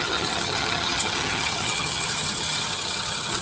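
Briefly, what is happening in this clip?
Sonalika DI-47 RX tractor's diesel engine running under load as it tows a loaded earth trolley past, with a few brief knocks.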